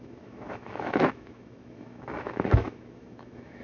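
Hairbrush strokes through long hair: two scratchy brushing sweeps, about a second in and again past the two-second mark, the second ending in a short low bump.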